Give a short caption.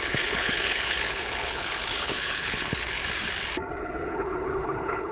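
Electric motors and track drive of a radio-controlled scale snowcat (an Axial SCX10 on Kyosho Blizzard tracks) running through deep snow: a whirring hiss with scattered light clicks.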